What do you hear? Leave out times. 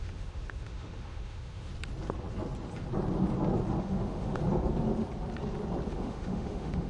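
Heavy rain falling steadily over a low rumble.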